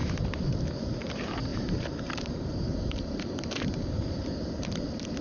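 A plastic sausage wrapper being torn open and handled: scattered sharp crinkles and crackles over a steady low rumble.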